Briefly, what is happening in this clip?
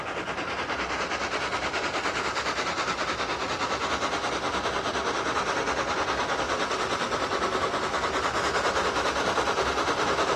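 Double-headed steam train, the vertical-boiler tram engine Lucie No 8 and an LNER J27 0-6-0, approaching.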